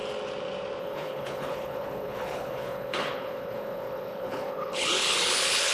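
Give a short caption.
Angle grinder with a cutoff wheel cutting sheet steel, a loud hissing screech while the wheel is in the metal over the steady whine of the motor.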